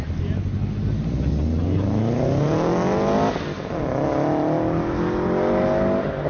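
Subaru Forester's flat-four engine accelerating hard: the revs climb, drop at a gear change about three and a half seconds in, climb again and drop at a second change nearly three seconds later.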